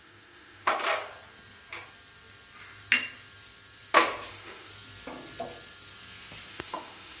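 Scattered clinks and knocks of metal kitchen utensils against a pan and dishes, about half a dozen, each with a short ring, the loudest about halfway through, over a faint steady low hum.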